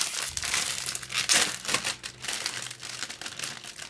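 Plastic bags around model-kit runners crinkling and rustling as hands rummage through them in the kit box, a continuous dense crackle.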